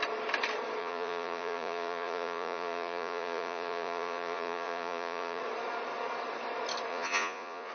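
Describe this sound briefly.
Steady hum of a commercial kitchen extraction canopy fan, with a few scattered clinks and knocks of pans and utensils at the stove.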